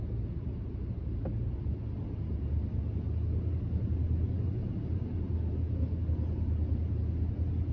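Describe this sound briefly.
Steady low rumble of a car driving on a wet, partly flooded road, heard from inside the cabin.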